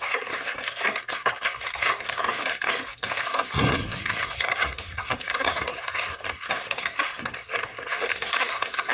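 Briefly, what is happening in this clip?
Wire whisk beating cake batter fast in a plastic bowl.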